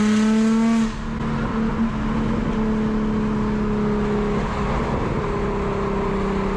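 Nissan 350Z's 3.5-litre V6 heard from inside the cabin through a Tomei Y-pipe and Invidia 60 mm test pipes, which take the catalytic converters out of the exhaust. The engine pulls with a slowly rising pitch, eases off just under a second in, then drones steadily at cruise.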